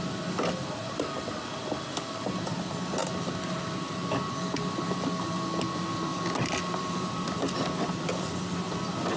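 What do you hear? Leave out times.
Scattered clicks and knocks of plastic centre-console trim in a Ford Figo being handled and worked loose around the gear lever, over a steady background hum.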